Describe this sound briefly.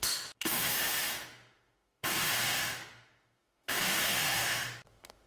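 Roasted pearl millet grains rattling as they are poured into a steel mixer-grinder jar.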